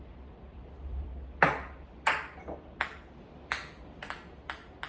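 A ping-pong ball bouncing on a hard surface after a missed throw at the cups. The first bounce comes about one and a half seconds in, then about eight more follow, coming quicker and quicker as the ball settles.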